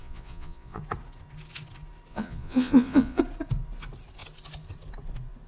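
Pizza cutter wheel scraping and crunching through a thick deep-dish pizza crust against a wooden board, in short, repeated clicking strokes. About two and a half seconds in come a few short, strained voice sounds from the effort of pushing the cutter through.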